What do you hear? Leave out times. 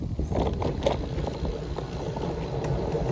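Wind rushing on the microphone of a moving bicycle, with light rattling and a few knocks from the bike over the road.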